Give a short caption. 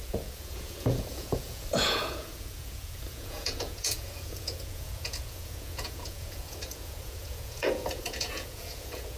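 Scattered metal clicks and clinks of a hand tool working at a lawn-tractor engine's carburetor.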